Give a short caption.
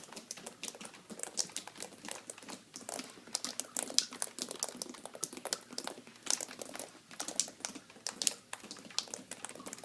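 Water from a leak dripping and pattering in many quick, irregular drips.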